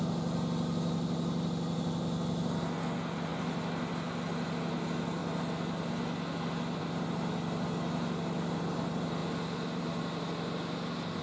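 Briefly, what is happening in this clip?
Steam hissing from a standing steam locomotive, swelling and easing off several times, over a steady low engine-like drone.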